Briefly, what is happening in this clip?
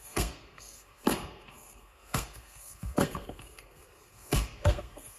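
Two men splitting firewood rounds with axes.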